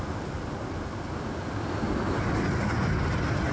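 Sea surf breaking and washing over a rocky shoreline, a wave swelling louder over the last second and a half, with wind rumbling on the microphone.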